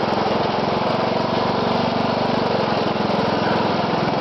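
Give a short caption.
Riding mower's 12.5 hp Briggs & Stratton engine running steadily while the mower drives along a road.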